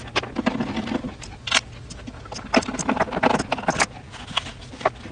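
Screwdriver work on a cassette deck's cabinet screws: irregular metal clicks, taps and short scrapes, the sharpest click about four and a half seconds in.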